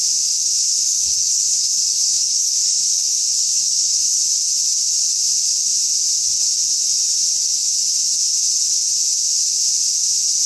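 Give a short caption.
Steady, high-pitched drone of insects, unchanging throughout, with a faint low hum beneath.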